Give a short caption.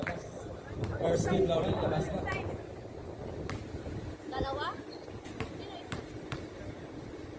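A basketball bouncing on a hard court, a handful of separate bounces, with people talking around it.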